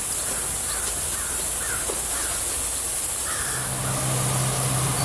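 A crow cawing, a string of about five short caws roughly half a second apart. About two-thirds of the way in, a steady low hum starts and runs on.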